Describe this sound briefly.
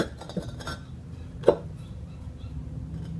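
Fire bricks being set in place on a wooden stand and knocked against one another: irregular clacks, knocks and short scrapes, some in quick clusters.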